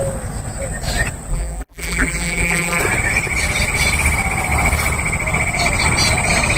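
An insect trills steadily in a fast, even pulse, starting just after a brief silent gap about one and a half seconds in. Before the gap there are only a few faint low calls over field noise.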